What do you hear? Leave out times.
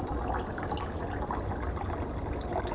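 Water pouring into a container, filling it with a steady splashing rush.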